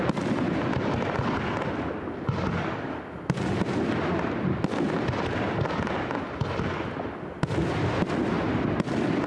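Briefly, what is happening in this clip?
Aerial firework shells bursting one after another in a dense, continuous barrage, with many bangs running into one another and only brief lulls.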